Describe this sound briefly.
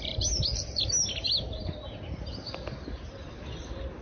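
European robin singing.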